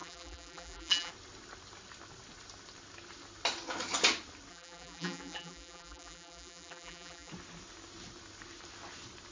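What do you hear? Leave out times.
Filled pastries deep-frying in hot oil in a frying pan.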